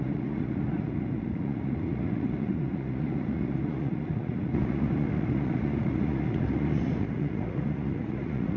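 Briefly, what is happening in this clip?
Steady cabin noise of a Boeing 737-800 on descent, heard from inside beside its CFM56-7B engine: a dense low rumble of engine and airflow with a steady hum.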